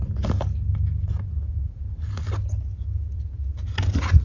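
Glossy trading cards sliding against each other as they are flipped through by hand: a few soft swishes, then one sharper snap near the end.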